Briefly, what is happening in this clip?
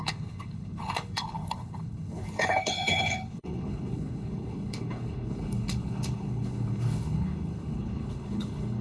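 Dishes clinking: a few sharp clicks.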